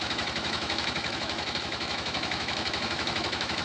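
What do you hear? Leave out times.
A belt-driven rice huller milling paddy, run by the single-cylinder stationary engine that drives it, both running steadily under load with a rapid, even beat from the engine.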